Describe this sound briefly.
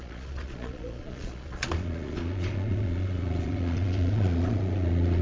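Souvenir medal-pressing machine: sharp clicks of coins going into the slot and buttons pressed.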